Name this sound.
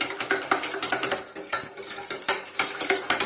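whisk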